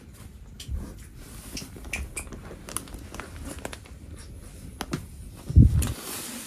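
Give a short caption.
A cardboard gift box being opened by hand and plastic-wrapped items lifted out: cardboard flaps scraping and tearing, and clear plastic packaging crinkling.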